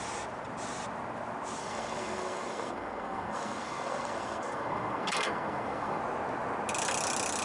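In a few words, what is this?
aerosol can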